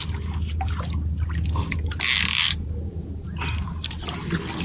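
Small fishing boat at sea: a steady low rumble with scattered light knocks and clicks, and one loud half-second burst of hiss a little past two seconds in.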